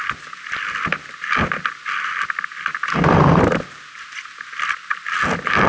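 Hand-drill friction fire-lighting: a wooden spindle spun back and forth between gloved palms, scraping in its seat on a log and rubbing against the gloves in quick short strokes. A louder scuffing burst comes about three seconds in and again near the end.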